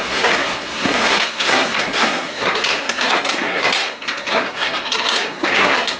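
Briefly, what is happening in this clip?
Dry crackling and rustling of a stiff calf or goat skin sheet being handled.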